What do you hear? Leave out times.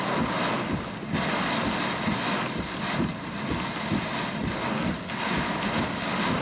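Heavy wind-driven thunderstorm rain pounding the vehicle, with gusting wind that swells and eases in loudness.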